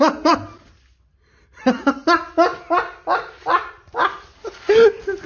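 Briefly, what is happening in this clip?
People laughing hard in quick, rhythmic pulses, in three stretches broken by two short silences.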